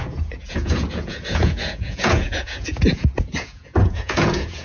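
Breathy, wordless laughing mixed with rustling and knocks from a handheld phone being moved about.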